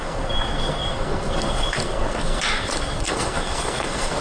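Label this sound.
beeping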